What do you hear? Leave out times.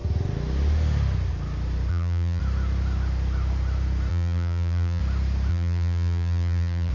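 Engine of a 2008 Yamaha Raptor 350 ATV running at low revs.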